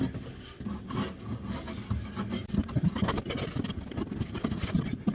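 Sound-deadening mat being worked into a van's wall panel by hand: irregular light scraping and rustling with dull bumps.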